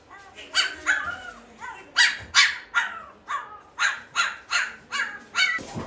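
A weaning-age Shiba Inu puppy howling: a run of short, high yips that each rise and fall in pitch, two or three a second, for about five seconds.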